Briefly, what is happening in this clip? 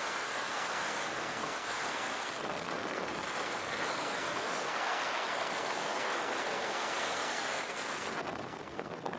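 Freefall wind rushing over a skydiver's camera microphone: a loud, steady roar of wind noise.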